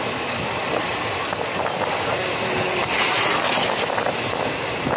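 Moving passenger train heard from inside the carriage at an open window: a steady running rumble with irregular clicks from the wheels. About three seconds in a louder rushing hiss lasts for roughly a second.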